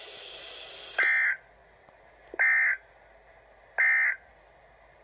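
Emergency Alert System end-of-message data bursts from a weather alert radio's speaker: three short, identical buzzy bursts a little under a second and a half apart, after a moment of faint hiss. They mark the end of the broadcast flood warning.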